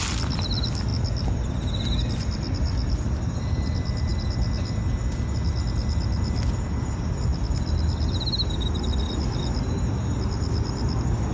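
Insects chirping in the night, in short, evenly pulsed high trills that repeat over and over, above a low steady rumble. There are a couple of sharp clicks right at the start.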